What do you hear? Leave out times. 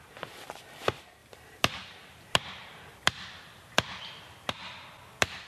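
A hatchet pounds the top of an upright wooden pole, driving it into the ground.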